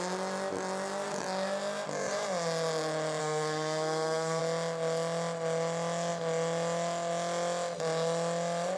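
Car engine revved hard and held at high, steady revs while the drive wheels spin in a smoky burnout, with a hissing tyre squeal over it. The revs drop and climb again about eight and a half seconds in.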